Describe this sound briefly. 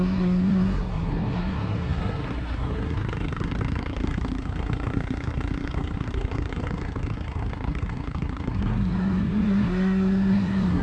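Single-cylinder ATV engine running under load through mud, the revs dropping and picking up again several times as the throttle is worked.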